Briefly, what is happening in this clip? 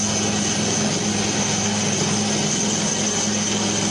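Helicopter hovering low overhead: a steady drone of rotor and engine with a high whine, unchanging throughout.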